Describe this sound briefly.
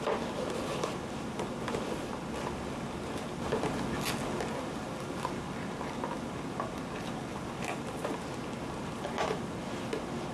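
Handling sounds of gift packing: thin white wrapping rustling and an organza ribbon being drawn around and tied on a clear plastic box. Irregular light clicks and taps run throughout.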